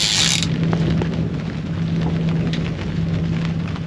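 Fishing reel's drag buzzing as a hooked fish, likely a tope, pulls line off, cutting off about half a second in. After that a steady low hum and scattered light ticks.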